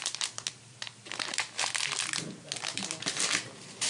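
Plastic packaging crinkling in the hands: packs of rubber loom bands and a plastic shopping bag being handled, an irregular run of crackles that grows busier after the first second or so.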